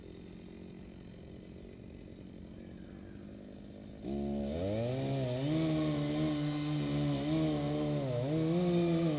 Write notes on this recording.
wood cutting with a chainsaw, the city, the country & me: august 3, 2011